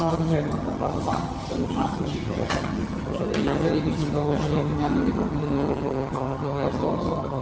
Słubice, Polen - at the garage
waiting to get to the counter at the garage, having to have our car fixed.
Slubice, Poland